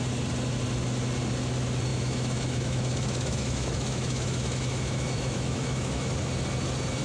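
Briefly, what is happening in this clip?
An old car cruising at highway speed, heard from inside the cabin: a steady engine drone with road and wind noise.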